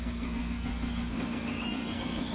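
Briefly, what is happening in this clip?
Turbocharged LS V8 in a C4 Corvette idling steadily.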